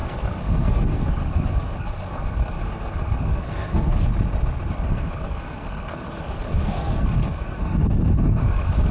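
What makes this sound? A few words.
rumble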